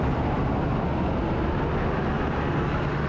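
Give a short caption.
International ProStar semi-truck cruising on the highway: a steady, unchanging drone of engine and road noise from inside the cab.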